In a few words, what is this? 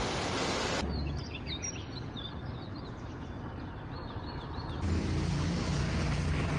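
birds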